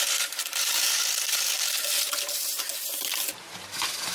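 Plastic bag of loose substrate crinkling and rustling as the substrate is poured and spread into small plastic tubs, with many small crackles; it dies down about three and a half seconds in.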